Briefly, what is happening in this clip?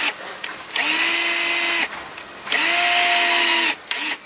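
Cordless drill-driver driving screws into the desk near a hinge.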